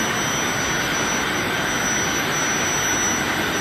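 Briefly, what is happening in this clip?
Steel-bar induction hardening and tempering line running: a steady, loud machinery roar with a thin, high-pitched steady tone held throughout.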